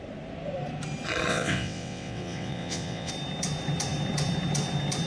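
Roland wide-format inkjet printer running its bias head-alignment test print: a loud knock about a second in, then the carriage motor hums steadily with regular ticks about three times a second and a thin high whine.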